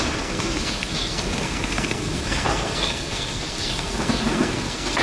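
Town street ambience: a steady low rumble with faint bird calls, and a couple of short knocks near the end.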